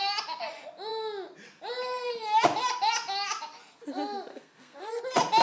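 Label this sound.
baby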